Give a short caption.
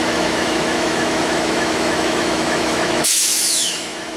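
EMD F59PHI diesel locomotive idling at a station stop, a steady engine hum with several steady tones.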